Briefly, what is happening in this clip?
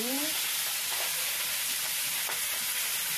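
Small fish frying in oil in a black iron kadai: a steady sizzle throughout.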